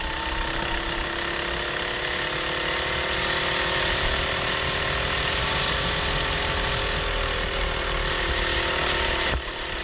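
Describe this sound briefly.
Honda 270cc single-cylinder four-stroke kart engine running hard on track, its pitch falling and rising repeatedly as the kart slows for corners and accelerates out of them, with a steady low rush of wind over the microphone.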